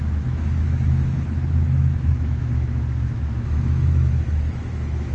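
Steady low rumble of road and engine noise inside a moving car. It cuts off suddenly near the end.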